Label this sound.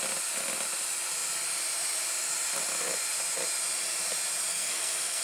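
electric mixer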